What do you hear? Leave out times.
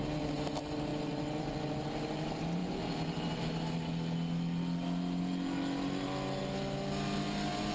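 Ford Fiesta race car's four-cylinder engine heard from inside the stripped, caged cabin under hard acceleration. Its note climbs steadily through each gear and drops sharply at the shifts and lifts, several times over.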